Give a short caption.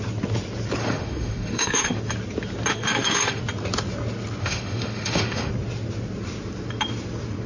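Dishes and glassware clinking as they are handled and set down, in a few short clusters.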